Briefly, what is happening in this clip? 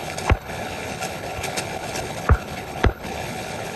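Club hammer striking a stone nodule resting on sand: about twenty sharp blows, often in quick pairs with pauses between, to split it open for the ammonite inside. A steady rush of running water sounds behind the blows.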